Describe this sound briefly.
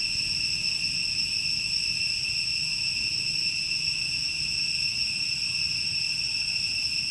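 Insects shrilling steadily in one unbroken high tone, over a low background rumble.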